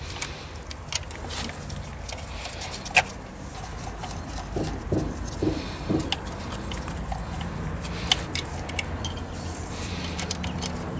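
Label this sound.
aerosol spray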